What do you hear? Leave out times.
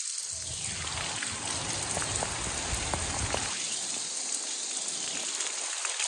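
Heavy hurricane rain falling steadily: a dense hiss with scattered ticks of single drops.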